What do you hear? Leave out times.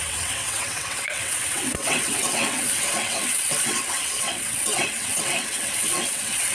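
Cut okra frying in oil in a steel kadai, with a steady sizzle.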